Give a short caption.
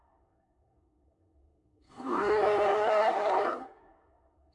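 Steam locomotive whistle sounding four separate blasts.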